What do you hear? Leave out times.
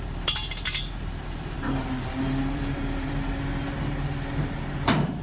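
An engine runs steadily while heavy metal parts clank and clink against each other several times as a part is slid off.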